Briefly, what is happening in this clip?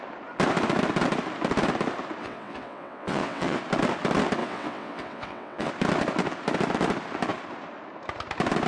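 Aerial firework shells bursting in quick volleys: dense runs of sharp bangs and crackling.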